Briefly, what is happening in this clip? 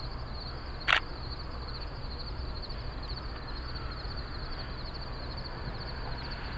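Outdoor dawn ambience: a steady low rumble under a high, evenly pulsing insect chorus, with scattered bird calls.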